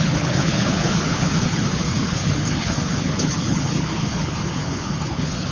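Steady low rumbling background noise with an even hiss above it, unchanging apart from slowly easing off toward the end.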